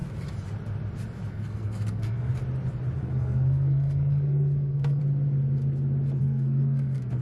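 A steady low motor hum, most likely a vehicle engine running nearby, that rises a little in pitch about two and a half seconds in and then holds, with light scattered clicks of handling.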